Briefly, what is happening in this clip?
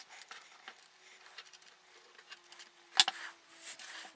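Light clicks, taps and rustles of wooden jig parts and small metal hardware being handled and fitted together.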